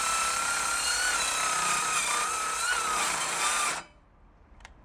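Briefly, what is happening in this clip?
Hilti SCM 22-A cordless metal-cutting circular saw cutting through two 32 mm steel rebars, its motor running with a steady whine.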